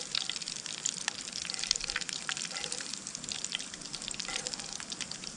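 Hot oil sizzling and crackling in a camping pan with garlic frying in it, as a wooden spoon scoops through the oil.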